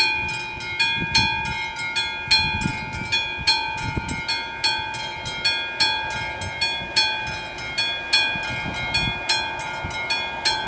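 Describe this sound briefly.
AŽD 71 level-crossing warning bells ringing continuously, several electric bells striking rapidly and overlapping, a sign that the crossing is closed for an approaching train.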